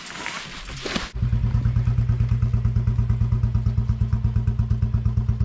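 A motorcycle engine running at idle close by, a steady even pulsing of about ten beats a second, after a brief rush of noise. It comes in suddenly about one and a half seconds in and cuts off abruptly near the end.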